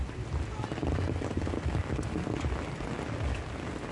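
Steady rain falling on a wet road and foliage, with a scattering of louder taps from about one to two and a half seconds in.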